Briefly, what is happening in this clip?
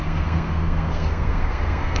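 Steady wind rumbling on the microphone.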